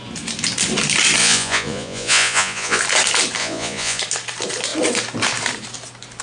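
Plastic wrapper of a basketball sticker packet being torn open and crinkled by hand: a dense run of sharp crackles and rustles, fading out near the end.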